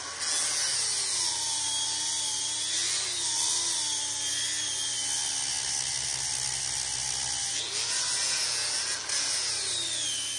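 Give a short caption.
Milwaukee right-angle die grinder with a small 2-inch wheel grinding the steel face around a link's bore, a continuous high whine whose pitch wavers as the wheel is pressed on and eased off. It is dressing down high spots and scratches on the face.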